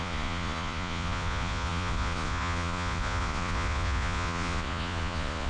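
Water from a tall fountain jet splashing steadily into a pond, an even hiss of falling spray over a low rumble. A brief faint chirp sounds near the end.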